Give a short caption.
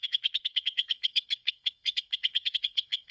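Leafbird (cucak ijo) lure call.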